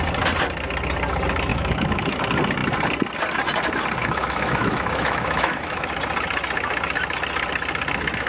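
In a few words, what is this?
crawler tractor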